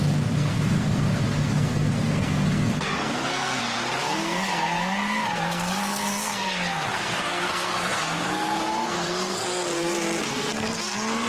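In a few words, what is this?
drift car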